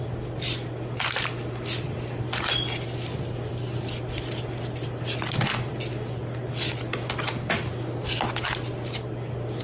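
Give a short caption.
Small paper photo prints being flicked and shuffled through by hand: scattered brief rustles and soft clicks of card on card, over a steady low hum.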